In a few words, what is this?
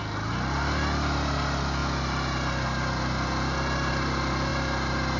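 ATV engine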